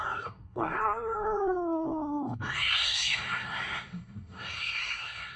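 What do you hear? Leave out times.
A cat yowling in long, drawn-out cries one after another, each sliding down in pitch.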